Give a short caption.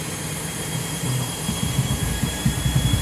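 Front-loading washing machine on its final spin: the motor runs with a steady hum and a faint whine that rises slowly in pitch as the drum gathers speed.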